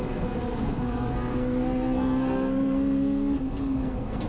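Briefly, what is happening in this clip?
Rally car's engine heard from inside the cabin, running hard at high revs with short dips as the driver lifts and changes gear.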